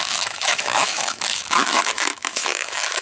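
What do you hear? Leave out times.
Inflated latex twisting balloon rubbing and stretching under the fingers as its nozzle and tail are tied into a knot: a continuous scratchy rubbing with many small crackles.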